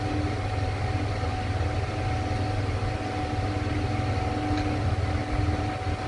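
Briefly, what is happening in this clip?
IFE passenger lift car travelling down between floors, giving a steady low hum and rumble with a thin constant whine above it.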